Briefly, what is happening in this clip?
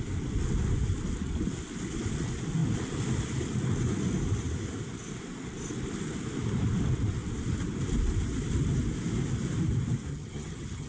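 Wind buffeting the microphone in a loud, uneven rumble, with the hiss and wash of small waves breaking over shore rocks.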